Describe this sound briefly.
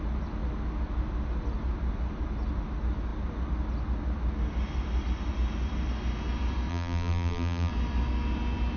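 ICE 3 high-speed electric train rolling slowly into the platform with a low rumble.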